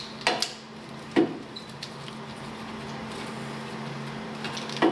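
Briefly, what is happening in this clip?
Metal clinks and knocks as a throttle body and its throttle cable fittings are handled and worked into place, with a few sharper knocks.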